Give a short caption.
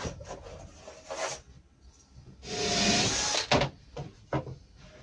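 A long timber batten being handled on a workbench.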